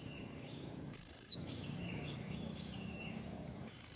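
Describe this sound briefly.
Blue-crowned hanging parrot (serindit) calling.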